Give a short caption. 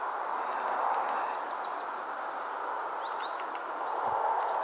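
Steady outdoor background noise.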